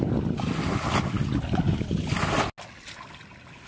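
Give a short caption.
Wind buffeting the microphone, with water splashing and sloshing as muddy water is bailed and scooped by bucket and by hand.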